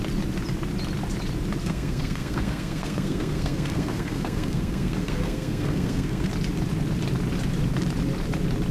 Cley Next the Sea, Norfolk, UK - Mist on the trees
Early morning in Cley for World Listening Day. The mist was heavy and with the sound of it dripping from the trees along with the humidity I felt I'd touched a part of a rainforest.